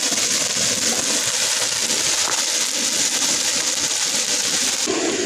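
Food sizzling in a hinged grill pan on a portable gas cartridge stove: a steady frying hiss with fine crackles that cuts off suddenly about four and a half seconds in.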